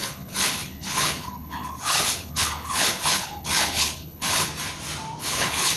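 Steel mason's trowel scraping and cutting through fresh sand-cement screed in repeated short strokes, about two a second, to cut the edge of the freshly laid subfloor.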